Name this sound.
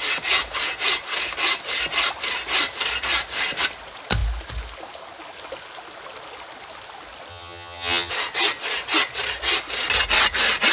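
bow saw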